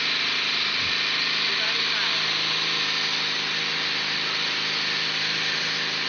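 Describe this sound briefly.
A steady machine drone with a constant high hiss, unchanging throughout.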